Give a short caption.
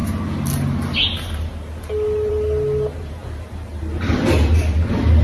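Phone ringback tone through a phone's loudspeaker while the call rings out.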